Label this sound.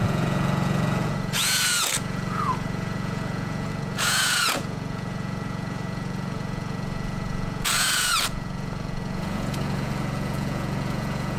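power drill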